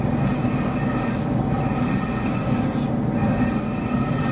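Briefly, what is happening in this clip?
DoAll vertical bandsaw cutting a metal plate along a contour: a steady rasp of the blade biting into the metal over the saw's constant running hum.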